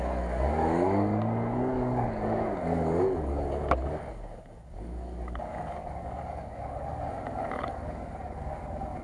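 Lada Niva (VAZ-2121) engine revving hard under load as it climbs a dirt slope, its pitch rising and falling for a few seconds. After a brief drop about four and a half seconds in, a steadier engine note follows, with a few knocks.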